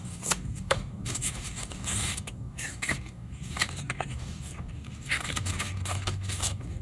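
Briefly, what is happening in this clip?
Close-up handling of a mouse's paper leaflet and sticker card: rustling and scraping of paper and card, with scattered sharp clicks and taps.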